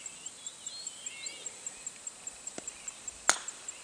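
A woodball mallet strikes a ball once with a single sharp knock about three and a half seconds in, preceded by a fainter tap.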